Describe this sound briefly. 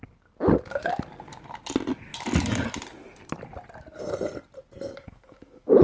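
A person gulping a basil seed drink from a glass.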